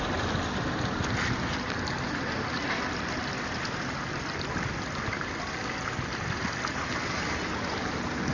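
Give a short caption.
Drinking water running out of a pipe left open onto the ground, a steady splashing hiss.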